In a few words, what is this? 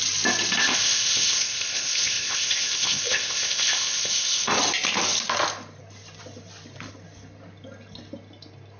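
water tap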